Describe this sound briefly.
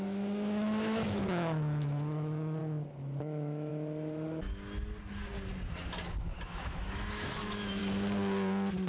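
Rally cars at full attack, one after another: engines revving hard, their pitch climbing and falling through gear changes.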